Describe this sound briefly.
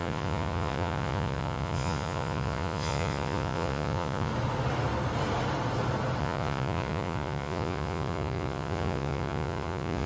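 ABA LDPE blown-film extrusion line running: a steady, loud mechanical noise with a strong low hum from its extruder drives and air-ring blower.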